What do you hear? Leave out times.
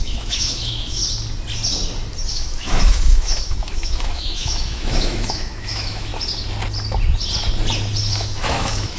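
Small birds chirping over and over.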